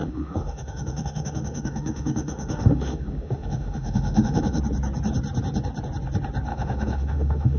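Pencil scratching on paper, faint, in quick back-and-forth strokes as a drawn eye is shaded in, with one sharper tap a little before three seconds in.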